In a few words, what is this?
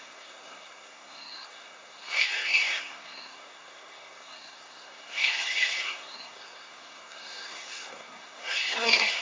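fishing reel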